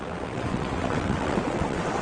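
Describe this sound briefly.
A Formula express cruiser's four outboard motors running under the rush of its wake water, with wind buffeting the microphone.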